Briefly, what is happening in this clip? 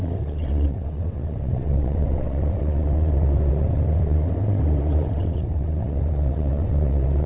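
Concrete mixer truck's diesel engine running with a steady low rumble.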